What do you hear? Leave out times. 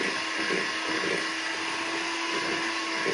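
Electric hand mixer running steadily, its twin beaters whisking eggs and sugar in a plastic bowl until the sugar dissolves.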